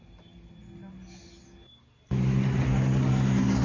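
A faint low hum, then, about two seconds in, a sudden jump to a loud, steady motorcycle engine idling close by.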